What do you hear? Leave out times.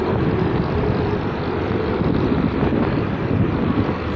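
Motorcycle riding at road speed: steady engine and road rumble, with wind buffeting the microphone in short thumps.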